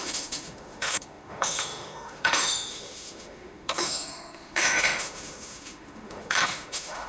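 Cutlery and dishes clinking and clattering: a string of sharp, irregular clinks with brief ringing, spaced a second or so apart.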